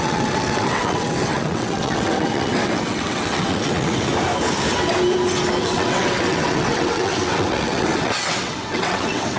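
Freight train covered hopper cars rolling past close by: steel wheels rumbling and clicking over the rail joints, with a faint steady wheel squeal that comes and goes.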